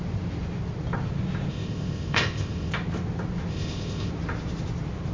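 Pastel stick scratching and rubbing on paper while colouring in, with scattered faint ticks and one sharper click about two seconds in, over a steady low hum.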